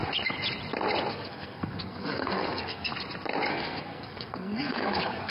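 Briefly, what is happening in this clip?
Tennis rally on a hard court.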